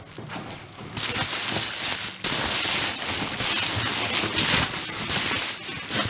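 Bubble wrap and paper packaging rustling and crinkling as hands dig through a parcel. Soft at first, then loud and crackly from about a second in until near the end, with a short break about two and a half seconds in.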